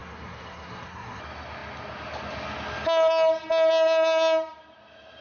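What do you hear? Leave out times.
Diesel locomotive approaching with its engine running.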